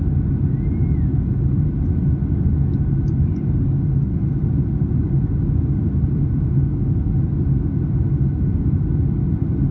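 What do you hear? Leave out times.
Boeing 737-800 cabin noise in the climb after takeoff: its CFM56-7B turbofan engines and the airflow make a steady deep roar inside the cabin, with a few faint steady whining tones above it.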